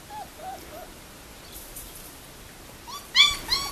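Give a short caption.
Four-week-old puppies whimpering and squeaking in a quick run of short, high cries.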